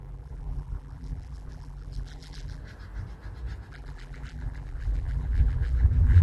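Paintbrush mixing watercolour paint, making a quick run of soft, scratchy strokes from about two seconds in. Under the strokes is a low rumble that swells about five seconds in and fades near the end.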